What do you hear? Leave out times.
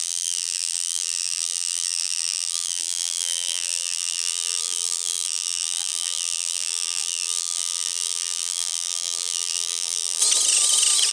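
Angle grinder with a wood-carving disc cutting into a log. The motor's whine rises and dips as the disc bites and eases off.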